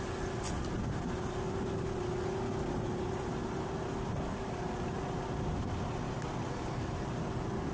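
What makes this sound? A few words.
truck engine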